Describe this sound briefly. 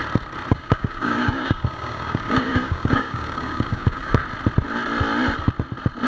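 Off-road dirt bike engine revving up and down over and over as it is ridden along a rough trail, with frequent knocks and rattles.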